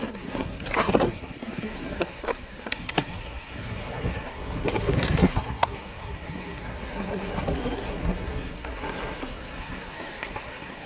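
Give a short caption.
Mountain bike riding down a rough dirt forest trail: continuous tyre noise and frame and chain rattle, with wind on the microphone. Sharp knocks come now and then as the bike hits bumps and roots.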